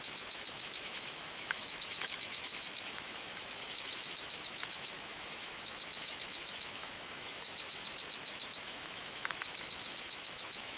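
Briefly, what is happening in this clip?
Insects calling in the grass.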